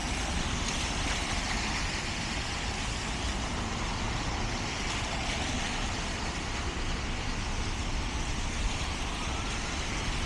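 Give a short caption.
Midtown street traffic: cars, trucks and buses passing with engine rumble and a steady hiss of tyres on wet pavement.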